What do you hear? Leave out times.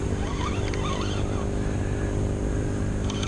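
Steady low rumble of wind and water on the kayak-mounted camera.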